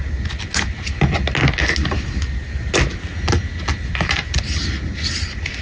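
Scissors snipping tape once, sharply, about a second in, then scattered soft clicks and taps of tape and paper being handled on a work surface.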